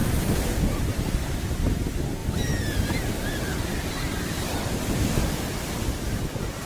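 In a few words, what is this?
sea waves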